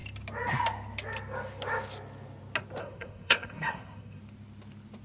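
Screwdriver clicking and scraping on the metal fuel-line fitting of a Holley four-barrel carburetor as the line is loosened: a handful of sharp clicks, with a steady low hum underneath.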